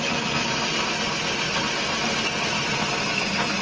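DeWalt cordless drill boring a bolt hole through the rusty sheet-steel cab floor of a Ford F100, running steadily at speed as the twist bit cuts the metal. The sound eases off a little near the end.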